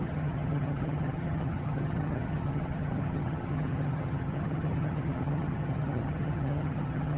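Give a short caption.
Airliner cabin noise in flight: a steady, low, even drone with no changes.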